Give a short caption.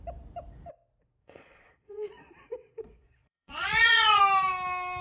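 A cat gives one long, loud meow.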